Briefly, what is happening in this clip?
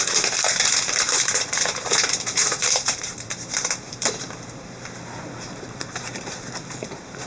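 Hockey card packs and cards being handled.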